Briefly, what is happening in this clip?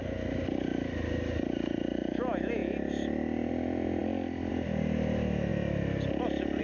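Enduro motorcycle engine under way on a dirt trail, its revs rising and falling again and again with the throttle and gear changes, with occasional sharp knocks and rattles from the bike over rough ground.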